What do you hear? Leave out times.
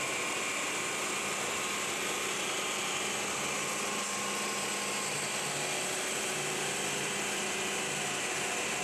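FMB Omega semi-automatic hydraulic band saw running steadily while cutting solid metal bar, with a constant high-pitched whine.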